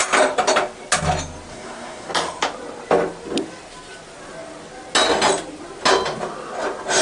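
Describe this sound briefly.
An iron tawa clanking and scraping against the gas stove's metal pan supports as it is set down and shifted over the burner: an irregular run of sharp knocks and scrapes.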